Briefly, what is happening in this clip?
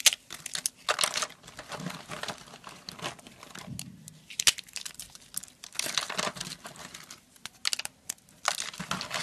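Curled soap shavings and cut soap pieces crunched and crumbled between the fingertips: a run of sharp crackling crunches in irregular clusters with short pauses between them.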